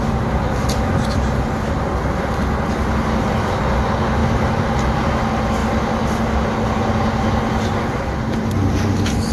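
A steady low mechanical hum and rumble, like a vehicle running, with a few light clicks scattered through it.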